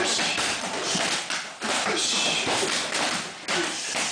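Punches and kicks landing on hand-held striking pads and kick shields: an irregular run of slaps and thuds from several pairs hitting at once.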